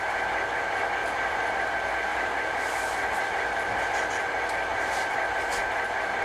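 Steady mechanical hum with a constant high whine, with a few faint light clicks over it.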